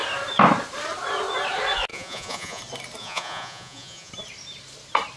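Chickens clucking in the background, with a sharp knock about half a second in and a smaller click near the end.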